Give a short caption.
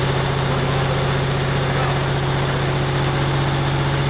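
Freshly overhauled 1930 Atlas Diesel monoblock compressor, type C2DKV, running steadily.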